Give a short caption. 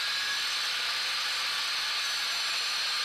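Angle grinder with an abrasive disc running without a break, cutting into the steel laminated core of a microwave oven transformer. The sound is a steady, loud grinding, with most of its energy high up and a faint motor whine beneath.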